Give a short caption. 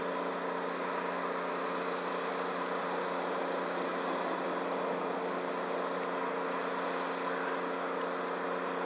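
Diesel engines of streamlined EMD F-unit locomotives pulling a passenger train, giving a steady droning hum as the train approaches.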